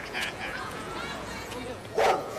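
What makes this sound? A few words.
street ambience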